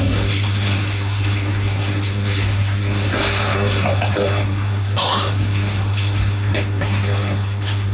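Electric fan running: a steady low hum with air noise, and a few short clicks or scrapes.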